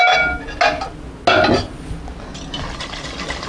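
Stainless steel pots clinking three times with a short metallic ring, as a saucepan is tipped against the rim of a stockpot to pour in stock. After that, a faint steady sound of stock pouring into the pot.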